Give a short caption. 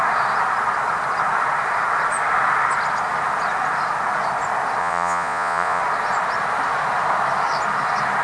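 Steady outdoor background noise, with faint, short high chirps of small birds scattered throughout.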